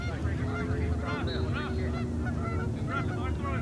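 A flock of geese honking overhead, many short overlapping calls throughout, faint over a low steady rumble.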